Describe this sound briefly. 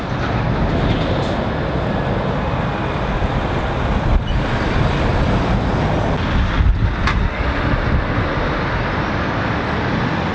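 Road traffic passing close by: cars and vans going round.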